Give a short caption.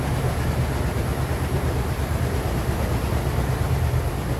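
Twin ALCo WDG-3A diesel locomotives, each with a 16-cylinder 251 engine, chugging steadily as they haul the train, heard from a coach door along with the steady rumble of wheels on rail.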